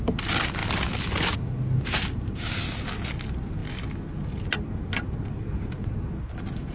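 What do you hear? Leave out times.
Close-up food-handling sounds: a plastic spoon scraping in a paper cup, and crackles and rustles as crusty bread is torn and paper wrapping is handled.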